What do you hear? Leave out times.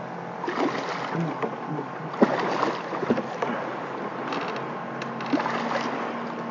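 A big hooked snook thrashing at the surface beside a small skiff: irregular splashes of water over a steady wash of wind and water noise.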